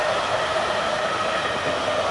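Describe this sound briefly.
A container freight train hauled by a Siemens Vectron electric locomotive passing.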